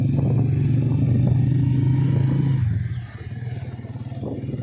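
Motorcycle engine running with a steady low drone that drops away about two and a half seconds in, leaving quieter road noise with some clatter near the end.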